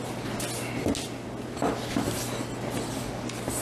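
Breaded pork chops sizzling steadily in hot oil in a cast iron skillet, with a few light clicks or knocks in the first half.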